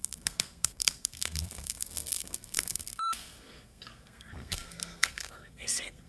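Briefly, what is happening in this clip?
Plastic glow sticks being bent and cracked close to the microphone, their glass inner vials snapping in quick runs of sharp crackling clicks.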